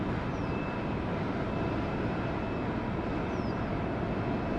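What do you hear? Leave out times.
Airliner jet engines running steadily: a continuous whine over a broad rumble, with no swell or fade.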